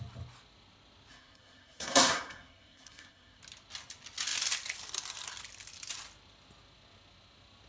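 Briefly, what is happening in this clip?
A metal ring cake pan being handled with a cotton kitchen towel, the cake being turned out onto a plate.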